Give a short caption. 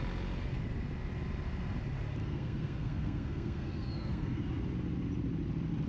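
Suzuki GSX-R150's single-cylinder engine running under the rider, its pitch rising and falling several times as the throttle opens and closes, over the steady noise of the surrounding motorbike traffic.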